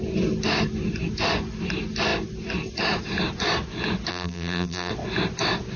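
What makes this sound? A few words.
dog panting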